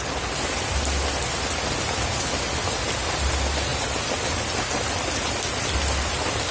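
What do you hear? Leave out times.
Small open wood fire under a pot of boiling arrowroot: a steady hissing with an occasional sharp crackle from the burning wood.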